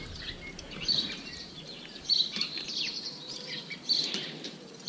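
Small songbirds singing, with short high chirping phrases about every second.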